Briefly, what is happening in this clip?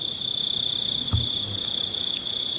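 Steady, high-pitched chorus of night insects, likely crickets, trilling without pause.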